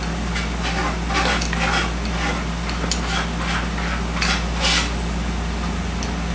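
Metal loom hook scraping and clicking against the pegs of a wooden knitting loom and the yarn as loops are lifted off, about a dozen short scratchy strokes at an uneven pace.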